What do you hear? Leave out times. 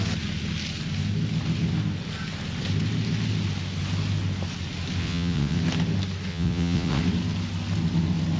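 Chevrolet Silverado 2500HD pickup's engine running as the truck drives slowly, its pitch rising and falling, while the tyres crackle over dry leaves and twigs.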